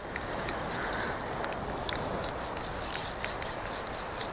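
Spinning reel being cranked to reel in a hooked fish, its gears and line giving a quick rasping tick, over a steady wash of surf and wind.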